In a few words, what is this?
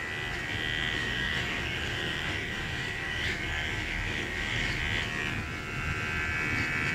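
hair clipper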